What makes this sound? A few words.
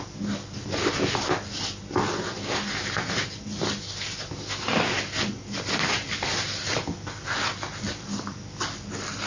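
backpack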